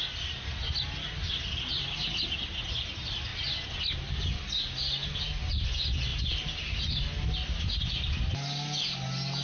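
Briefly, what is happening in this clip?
Small birds chirping and singing continuously in a garden, over a low rumble.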